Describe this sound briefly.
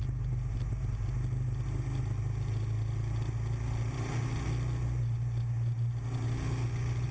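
Big Bear Choppers motorcycle's V-twin engine running loud under way at road speed. The engine note shifts down and back up a few times as the throttle and gears change.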